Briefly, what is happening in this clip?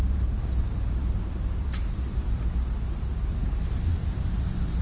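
Yamaha Ténéré motorcycle engine idling steadily after a jump start from a portable jump starter, with a flat battery whose voltage is not recovering.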